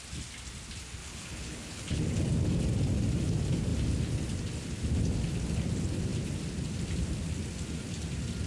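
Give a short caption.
Heavy rain falling steadily on a brick walkway and garden, a constant hiss.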